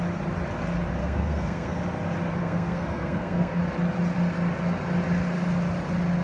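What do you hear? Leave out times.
Motor yacht engines running as the boat cruises past at low speed.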